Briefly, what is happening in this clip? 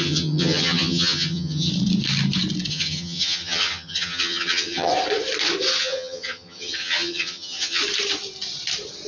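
Scissors cutting through newspaper in a run of irregular crisp snips, with the paper rustling as it is turned and held.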